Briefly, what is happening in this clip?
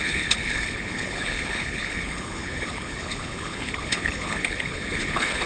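Water rushing along the hull of a Grand Surprise sailboat under sail, with wind.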